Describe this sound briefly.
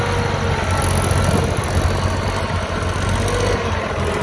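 Diesel farm tractor engine running hard and steady at high throttle, hauling a loaded trailer through soft, wet ground.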